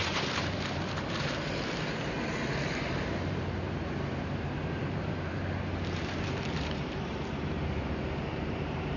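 A steady low hum under an even hiss, with brief rustling of thread and packaging being handled near the start and again about five and a half seconds in.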